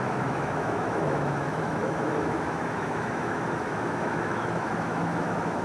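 Steady distant urban background rumble with a faint low hum, with no single event standing out.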